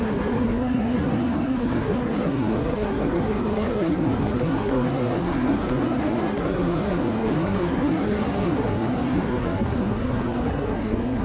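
Kawasaki ZX-10R sportbike's inline-four engine cruising at a steady note, mostly buried under loud wind rush on the microphone.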